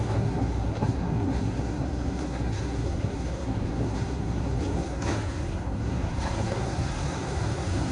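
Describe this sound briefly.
Kobelco hydraulic excavator's diesel engine running steadily under load as the machine digs and lifts a bucket of sand.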